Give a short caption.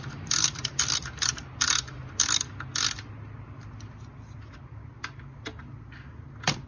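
Ratchet wrench clicking as it tightens the throttle body mounting bolts, in two main spells of quick clicks with scattered single clicks between and after, over a steady low hum.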